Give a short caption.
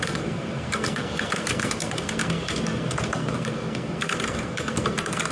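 Fast typing on a Royal Kludge RK61 compact mechanical keyboard: a dense run of key clicks and clacks, broken by a few short pauses.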